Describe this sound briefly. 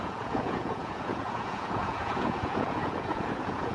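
Express passenger train running at speed, heard from a coach window: a steady rumbling rush of wheels on rails.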